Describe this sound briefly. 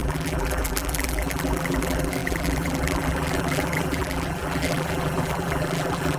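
Small engine running steadily just after starting, an even, unchanging drone. The demonstrator says it is running on a water fuel mixture with 5 ml of gasoline added, with its petrol supply shut off.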